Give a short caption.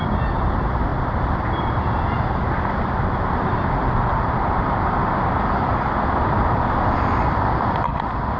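City street ambience: a steady hum of road traffic.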